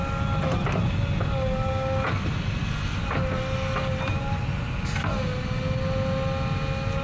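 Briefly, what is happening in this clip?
JCB 3DX backhoe loader's diesel engine running under working load, with a steady whine whose pitch dips briefly again and again as the hydraulics take load.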